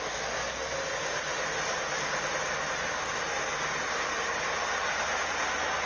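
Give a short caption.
Steady hiss of water spraying from a heavy-duty haul-truck wash system.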